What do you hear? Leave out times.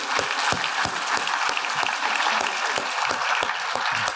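Audience applauding; the clapping starts all at once and carries on steadily.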